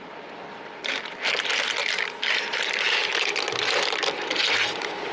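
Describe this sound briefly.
A pan of pipis in an oily sauce crackling and sizzling on an induction cooktop as its lid is lifted off.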